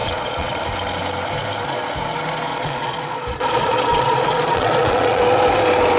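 Baratza Virtuoso electric conical burr coffee grinder running, grinding whole coffee beans: a steady motor whine with a crunching rattle, getting louder about three and a half seconds in.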